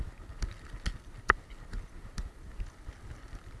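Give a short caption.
Dog-mounted action camera jolting with a running boxer's stride: rhythmic low thuds as she gallops.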